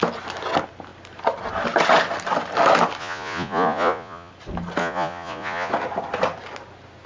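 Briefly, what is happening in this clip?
Plastic wrapping on a diamond painting kit crinkling in irregular bursts as it is pulled open and the clear bags of drills and tools are taken out.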